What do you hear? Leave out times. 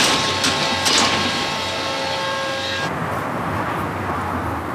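Metro train standing at an underground platform, its electrical equipment giving a steady hum with several fixed whining tones over station noise.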